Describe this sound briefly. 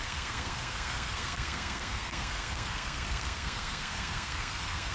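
Steady summer rain falling on meadow grass and leaves: an even, continuous hiss with a few sharp ticks of single drops landing close by.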